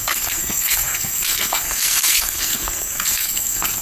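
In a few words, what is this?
footsteps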